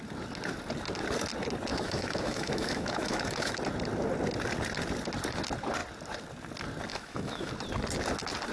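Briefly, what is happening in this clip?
Specialized Enduro mountain bike ridden down a dirt trail: steady tyre noise on the dirt with rapid rattles and knocks of the chain and frame over bumps, and wind on the microphone.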